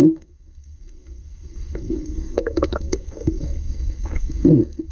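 Water sloshing and gurgling close to the microphone over a steady low rumble, with a loud gurgling surge right at the start and another near the end, and small splashes and clicks in between.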